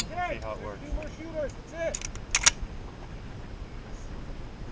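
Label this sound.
clicks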